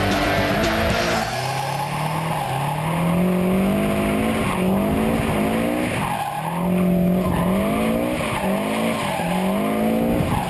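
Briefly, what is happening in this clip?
Twin-charged, turbocharged and supercharged, flat-four engine of a 600 whp rear-wheel-drive Subaru STI drift car, revving up and falling off again and again as it drifts, over tyre skid noise.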